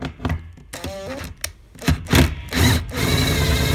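Cordless drill-driver backing a screw out of a sofa bed's metal frame: clicks and knocks as the bit is set on the screw, then, about three seconds in, the motor runs steadily with a high whine.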